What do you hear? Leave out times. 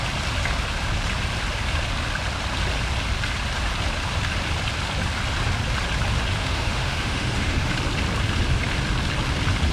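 Tiered fountain splashing steadily into its octagonal basin, a continuous rush of falling water.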